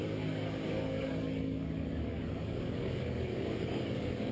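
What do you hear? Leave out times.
Several TAG-class 125cc two-stroke kart engines idling together, a steady overlapping drone with slight wavering in pitch.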